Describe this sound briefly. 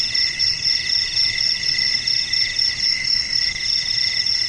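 Night chorus of crickets: several fast, pulsing trills at different pitches running together.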